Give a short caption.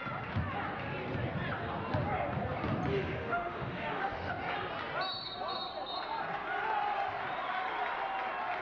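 Basketball bouncing on a hardwood gym floor amid crowd chatter and shouting.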